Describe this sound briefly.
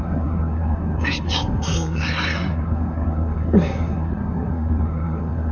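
Steady drone of a paramotor engine.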